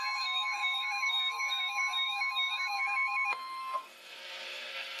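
S.A.M.E. weather alert radio sounding its warning alarm for a special marine warning: a repeating pattern of about three rising chirps a second over a steady high tone, the 1050 Hz NOAA Weather Radio warning tone. The chirping cuts off suddenly about three seconds in, and the tone stops half a second later, leaving radio hiss.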